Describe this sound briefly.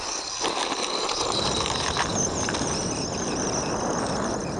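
Wind rumbling on the microphone while an RC buggy drives over gravel.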